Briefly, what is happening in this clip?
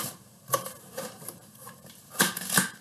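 Cardboard shipping box being handled and turned over: irregular rustling, scraping and sharp knocks of the cardboard.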